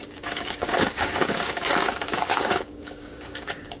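Small wax melt shapes being handled in their plastic packaging: crinkling and light clicking for about two and a half seconds, then a few faint clicks.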